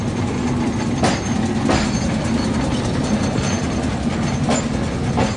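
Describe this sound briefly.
Vintage electric tram running past on street rails: a steady low hum with sharp clacks, mostly in pairs, from its wheels on the track.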